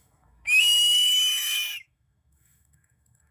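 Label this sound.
bird of prey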